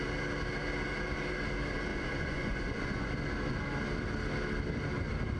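Research ship's deck machinery running with a steady drone of several held tones over a low rumble, as the crane holds the CTD rosette sampler aloft.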